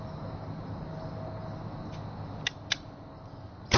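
A bow fired: the string snaps sharply as the arrow is released, near the end, the loudest sound here. About a second before it come two sharp clicks.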